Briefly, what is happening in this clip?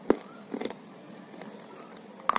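Close-up crunching of white slate bars (baked edible clay) being bitten and broken.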